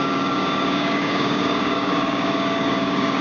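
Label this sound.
electric locomotive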